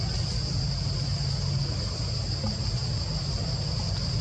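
Insects droning steadily at one high pitch, over a constant low rumble.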